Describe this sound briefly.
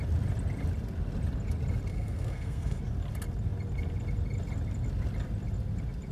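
Car driving along a dirt road: a steady low rumble of engine and tyres.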